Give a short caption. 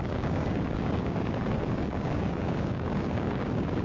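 DJI Phantom 2 quadcopter's propellers and motors running steadily as it hovers and flies, heard through the GoPro camera it carries, with wind buffeting the microphone. A steady low hum sits under dense rushing noise.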